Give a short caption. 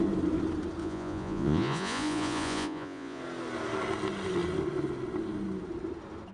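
Aston Martin V12 revved while parked.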